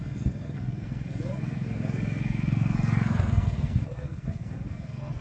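A motorbike engine running close by: its low hum grows louder to a peak about three seconds in, then fades, as if the bike passes. Faint voices are heard over it.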